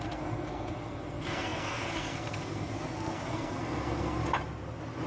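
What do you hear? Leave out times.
Valtra Versu T213 tractor's diesel engine running steadily at the headland turn.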